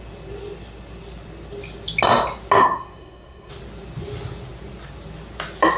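A glass water carafe clinking against a glazed ceramic mixing bowl: two sharp, ringing clinks about half a second apart, then a lighter one near the end.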